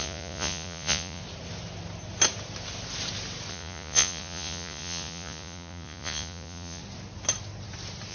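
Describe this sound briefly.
Dry twigs and sticks snapping and cracking as they are broken by hand.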